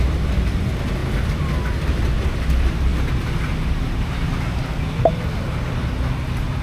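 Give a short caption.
Steady low background rumble, like distant traffic.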